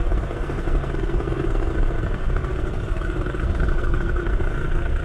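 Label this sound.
motorcycle engine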